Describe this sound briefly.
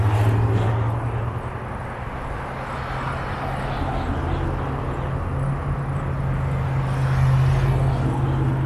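Road traffic heard from a moving bicycle: a steady low hum.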